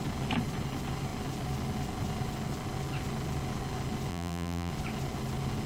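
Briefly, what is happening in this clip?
Steady low mechanical hum, even and unchanging.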